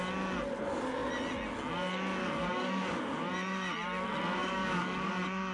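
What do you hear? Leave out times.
A herd of cattle mooing again and again, many calls overlapping, over a steady noisy din.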